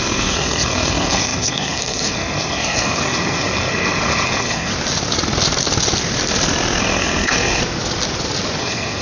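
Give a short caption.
Dry leaf litter and twigs crackling under puppies' paws as they move about, heard as quick runs of sharp clicks and one louder snap later on.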